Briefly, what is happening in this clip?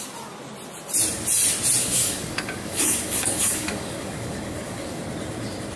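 Hand-handling noise of engine parts.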